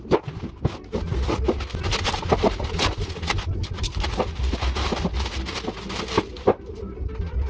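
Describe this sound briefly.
Clear plastic wrapping rustling and crinkling, with scattered knocks, as a wooden chair is lifted out of its cardboard box and unwrapped.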